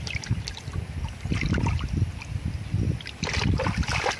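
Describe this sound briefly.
Hands sloshing and squelching through shallow muddy water in irregular splashes while feeling for fish in the mud.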